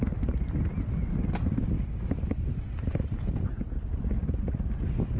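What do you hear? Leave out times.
Wind buffeting the microphone of a helmet camera on a mountain bike riding fast down a dirt trail, a heavy steady rumble with knobbly tyres running over the ground. Frequent sharp clicks and rattles come from the bike over roots and bumps.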